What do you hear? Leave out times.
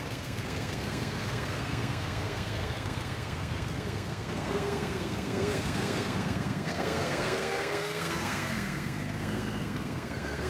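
A procession of motorcycles, cruisers and sport bikes, riding past one after another at low speed, engines running with occasional revs.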